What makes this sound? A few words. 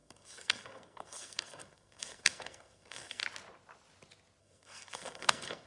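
paper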